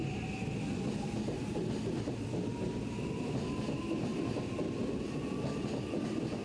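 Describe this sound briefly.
Electric commuter train pulling away past the platform.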